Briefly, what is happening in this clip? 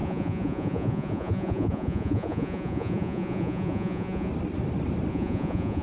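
Gale-force wind buffeting the microphone on the deck of a cross-Channel ferry, a loud steady rush. Beneath it runs the low steady hum of the ship's diesel engines and the sea.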